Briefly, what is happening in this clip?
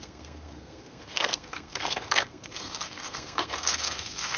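Metal spoon spreading coconut oil over a stack of dry-pan-fried chudu: soft, irregular scraping and crinkling strokes against the crisp flatbread crust, in short bursts.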